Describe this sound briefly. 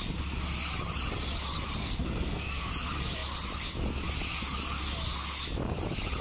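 Landini tractor's diesel engine running steadily as it drives a bale wrapper.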